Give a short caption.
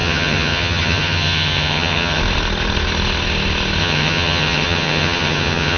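Racing kart engine running loud and unbroken.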